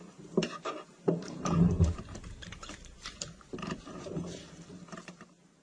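Rubber-gloved hand squashing and kneading lumps of microwaved jello on sheets of paper: irregular squelches, crinkles and taps, loudest about one and a half seconds in and fading near the end.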